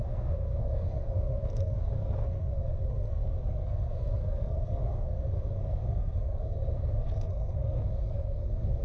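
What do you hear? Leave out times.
Bicycle rolling along a tarmac lane: a steady low rumble of wind buffeting and road vibration on the microphone, with a steady hum of tyre noise above it. A few faint clicks and ticks come through.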